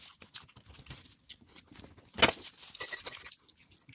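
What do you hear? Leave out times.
Close-up eating sounds: chewing vegetable spring rolls, heard as an irregular string of wet mouth smacks and short sharp clicks, a few of them louder.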